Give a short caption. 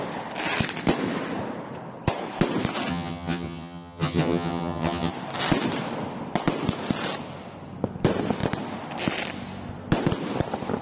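Aerial fireworks going off.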